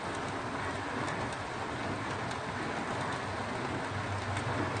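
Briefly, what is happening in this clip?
Foil-wrapped tilapia cooking over a lit gas burner.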